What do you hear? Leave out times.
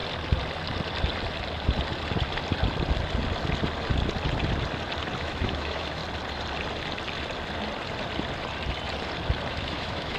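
Water spilling steadily over the tiled edge of a pool's overflow wall, a continuous trickling and splashing.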